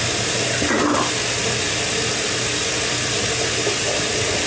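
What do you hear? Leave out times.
Bathroom sink tap running steadily into the basin, with a few short knocks against the sink.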